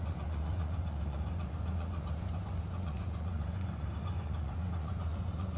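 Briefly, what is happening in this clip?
Gill 961 combine harvester running steadily as it cuts and threshes wheat, a constant low engine drone.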